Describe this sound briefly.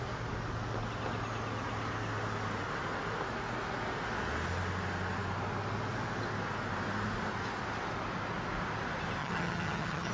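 Distant CSX diesel freight locomotives running, a low engine hum that shifts in pitch a few times, over a steady wash of noise.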